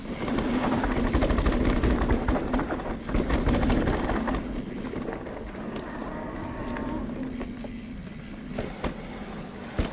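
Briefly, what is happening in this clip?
Mountain bike descending a dirt singletrack.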